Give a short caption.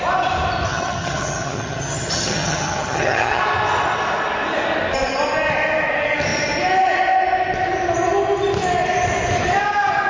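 A futsal ball being kicked and bouncing on a wooden sports-hall floor, a run of sharp thuds that echo in the hall, under steady shouting voices.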